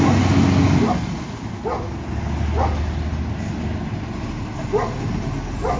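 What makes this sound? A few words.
garbage truck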